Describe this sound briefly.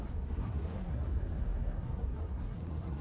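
Steady, loud rumble of a moving diesel bus's engine and tyres, heard from inside the cabin.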